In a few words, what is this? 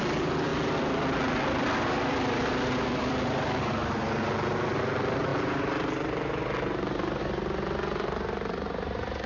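vehicle engine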